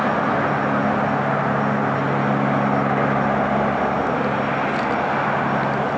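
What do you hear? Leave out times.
Steady drone of a distant engine, its low pitch slowly shifting, with a few faint clicks.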